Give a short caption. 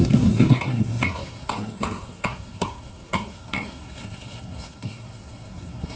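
Boiled noodles sizzling steadily in hot oil in a wok.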